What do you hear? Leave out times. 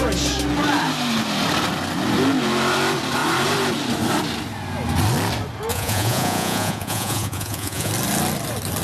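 Mud-bog trucks' engines revving in repeated rising and falling surges, with people's voices shouting over them.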